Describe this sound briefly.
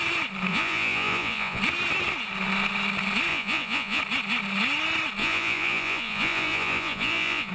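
HPI Savage X 4.6 nitro RC monster truck's small two-stroke glow engine, heard from a camera mounted on the truck.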